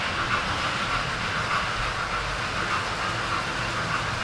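Model trains running steadily around a model railway layout.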